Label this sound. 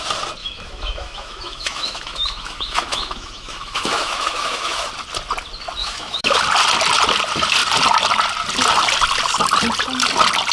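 water splashing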